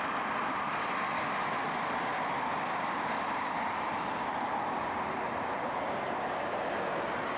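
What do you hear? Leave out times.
Ilyushin Il-62M airliner's four rear-mounted Soloviev D-30KU turbofans running at climb power, a steady jet roar from the departing aircraft.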